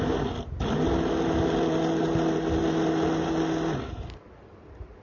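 A 1000 W electric mixer grinder's motor and blades running, grinding boiled vegetables to a purée in a steel jar. There is a short burst of under a second, a brief stop, then a steady run of about three seconds that winds down.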